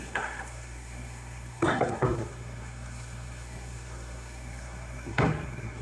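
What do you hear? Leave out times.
Kitchen utensil knocking against a steel mixing bowl and frying pan while pancake batter is ladled out.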